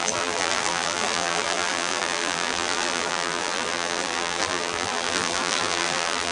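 River current rushing steadily: an even wash of flowing water.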